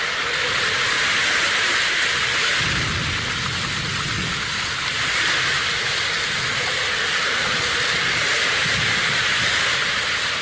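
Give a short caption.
Steady rushing of a small forest stream flowing over rock.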